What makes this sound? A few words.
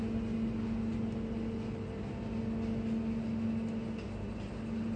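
refrigerator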